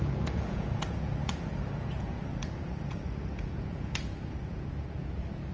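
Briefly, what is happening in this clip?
Steady low rumble of an engine running.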